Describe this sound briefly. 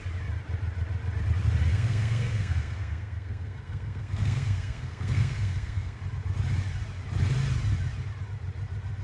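Triumph America LT's 865 cc parallel-twin engine idling.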